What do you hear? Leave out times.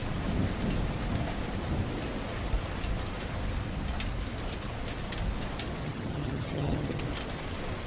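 Heavy rain falling steadily, a dense even hiss with many small drop ticks.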